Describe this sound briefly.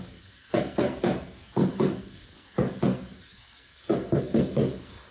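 Sharp knocks in quick runs of about three to six, about six runs with short pauses between them. Each knock has a brief, hollow ring.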